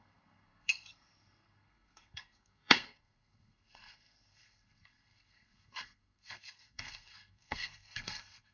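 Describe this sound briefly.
A metal spoon mixing a thick batter of grated zucchini and flour in a plastic bowl.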